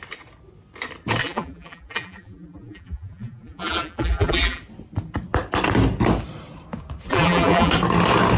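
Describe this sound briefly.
Hard plastic toy food skewers and pieces clicking and clattering against a plastic tray and against each other as they are handled, in irregular bursts of sharp clicks with a few longer stretches of rattling.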